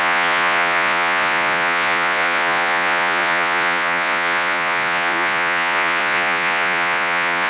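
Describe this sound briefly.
Audience applauding after a violin-and-orchestra piece.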